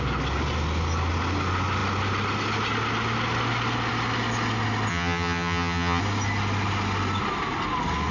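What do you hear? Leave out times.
Bulldozer's diesel engine running under load.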